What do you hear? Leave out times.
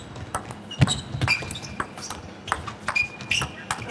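Table tennis rally: a plastic ball clicking off rackets and the table many times in quick, uneven succession, with a few short high squeaks in between.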